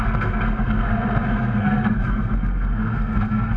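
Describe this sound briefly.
Rally car's engine running under load, heard from inside the stripped, roll-caged cabin: a loud, steady drone mixed with road and tyre noise.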